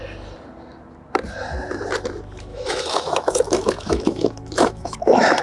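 Plastic bait tubs and packaging being handled, rustling and crinkling with small clicks and scrapes, starting suddenly about one and a half seconds in.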